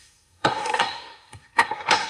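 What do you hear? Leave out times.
Hand tools being worked on car interior hardware: a socket and ratchet wrench clicking and clattering, with knocks and scrapes from the seat belt anchor and plastic trim. The sounds come irregularly, with short quiet gaps between them.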